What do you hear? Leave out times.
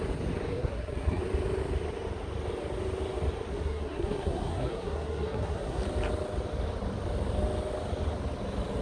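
Steady low mechanical drone of an engine running, with a rumble that flickers in level like wind on the microphone.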